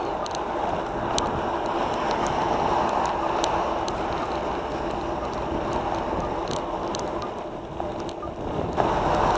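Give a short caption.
Wind rushing over the microphone, mixed with road noise while riding along a street.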